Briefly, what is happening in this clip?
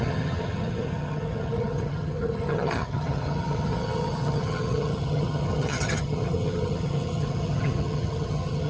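Hitachi Zaxis hydraulic excavator running steadily under digging load, its engine and hydraulics giving a continuous drone with a steady whine. About five sharp knocks or clanks from the bucket and rock break through it.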